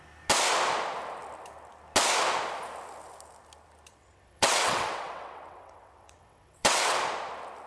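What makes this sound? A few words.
pistol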